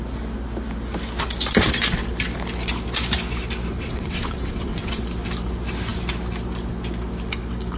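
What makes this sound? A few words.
dog collar tags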